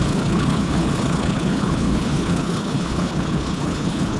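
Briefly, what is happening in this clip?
The electric motor and propeller of a 6S-powered RC Cessna 182 foam model, droning steadily in flight.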